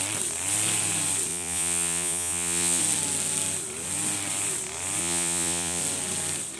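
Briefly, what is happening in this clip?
Husqvarna 542RBS 42cc two-stroke backpack brush cutter running near full throttle while cutting thick grass with its string head.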